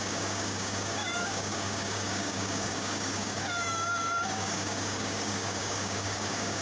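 A kitten meowing twice: a short meow about a second in, then a longer one about three and a half seconds in, over a steady background hiss and low hum.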